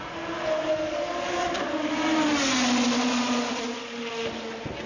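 Single-seater race car driving past at speed. The engine note falls in pitch as it goes by, and it is loudest about halfway through.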